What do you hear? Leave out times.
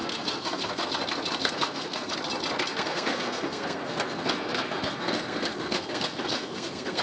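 A toboggan sled running fast down a metal slide trough: a loud, steady rolling rumble with a dense, rapid rattle of the sled against the metal.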